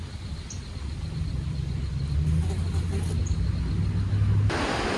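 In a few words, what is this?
engine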